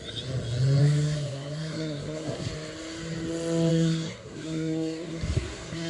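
Large radio-controlled Slick aerobatic model plane flying its display, its motor and propeller droning at a steady pitch. The drone swells about half a second in, glides up and down with the throttle, and dips briefly a little past the middle.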